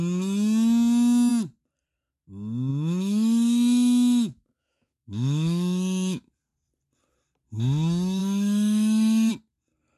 Sound effects > Animals
TOONAnml-Samsung Galaxy Smartphone, CU Kazoo, Imitation, Cow Moo Nicholas Judy TDC
A kazoo imitating a cow mooing.